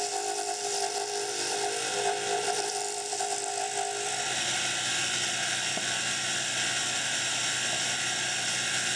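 Wood lathe running steadily with a dart barrel spinning while sandpaper is held against it: a constant hiss with a faint whine that stops about halfway, when the sandpaper comes off and the lathe runs on alone.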